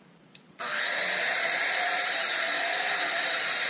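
Electric miter saw switched on about a second in and running at a steady, loud pitch as it cuts a pressure-treated 2x6 board.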